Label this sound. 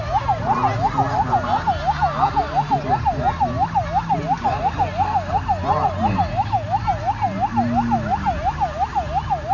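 siren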